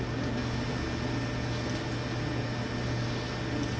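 Room tone: a steady low electrical hum with a faint hiss underneath.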